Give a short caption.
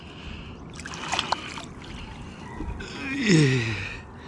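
Water splashing and lapping at the surface as a hooked fish is played in shallow water on light spinning tackle.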